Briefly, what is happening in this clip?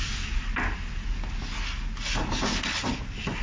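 Sheets of a folded paper artist book rustling and rubbing as it is handled, in scattered short strokes.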